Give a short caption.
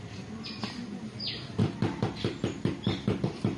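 Red plastic lid being fitted onto a clear plastic jar.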